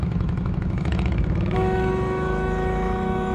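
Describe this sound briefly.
Loud, steady rumble of truck engines at a stop.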